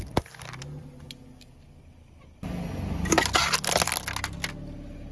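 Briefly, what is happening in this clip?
A car tyre rolling over and crushing small plastic creamer cups and an aluminium soda can in separate passes. Clusters of sharp cracks and pops sound over the car's low engine hum.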